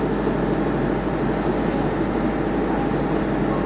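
Steady ventilation hum with a low underlying drone, unchanging throughout.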